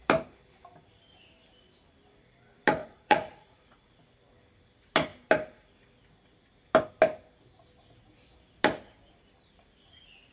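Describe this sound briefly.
Wooden mallet striking a carving chisel into the wood of a barong mask being carved: about ten sharp knocks at uneven intervals, several in quick pairs.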